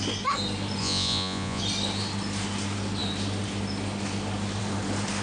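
Steady low electrical hum, with a short sharp squeak about half a second in and faint high chirps soon after.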